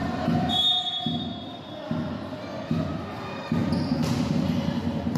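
Indoor volleyball rally echoing in a large gym: thuds of the ball being played, players' calls and shuffling on the wooden court. A brief high squeak comes about half a second in.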